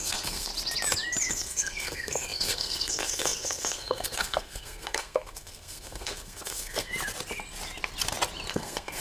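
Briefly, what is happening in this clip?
Origami paper being folded and creased by hand, crinkling and crackling with many small sharp clicks. Birds chirp in the background in several short bouts.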